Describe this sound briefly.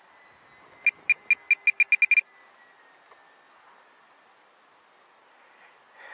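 Radio-control transmitter trim beeps.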